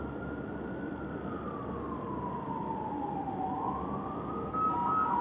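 Fire engine's dual sirens on an emergency run, coming closer. It starts as a slow wail rising and falling; about four and a half seconds in it turns louder, with a fast yelp sweeping up and down over steady pulsing tones.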